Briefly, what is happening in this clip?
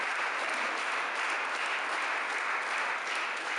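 Audience applauding.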